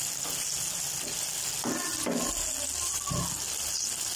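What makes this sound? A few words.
frying oil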